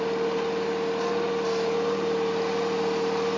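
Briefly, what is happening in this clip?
John Deere 316 lawn tractor's 18-horsepower engine running as the tractor is driven, with a steady whine over the engine note.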